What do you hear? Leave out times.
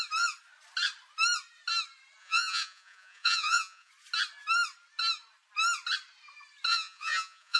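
Purple gallinule calling.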